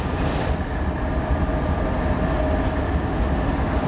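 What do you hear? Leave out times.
CSX freight train rolling past.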